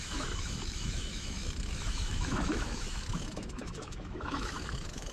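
Wind buffeting the microphone over water washing against a small boat's hull at sea, a steady low rumble with a few faint brief sounds in the middle.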